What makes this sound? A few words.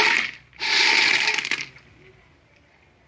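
snail shells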